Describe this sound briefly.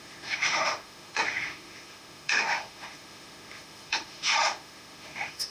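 Perforated metal spatula stirring mango pieces in liquid in a metal wok: irregular clinks and scrapes of metal on the pan, with short sloshing stirs in between.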